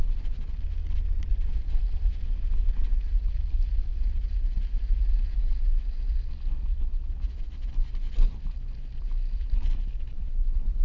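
Steady low wind noise buffeting the microphone of a camera worn by a cyclist riding over packed snow, with two brief knocks about two-thirds of the way through.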